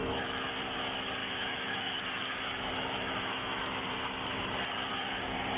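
Polyurethane foam machine running with a steady hiss.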